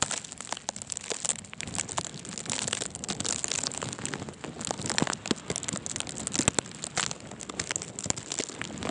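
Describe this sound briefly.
Blizzard wind rushing over the microphone, with a fast, irregular crackle of sleet pellets striking the phone and the fabric wrapped around it.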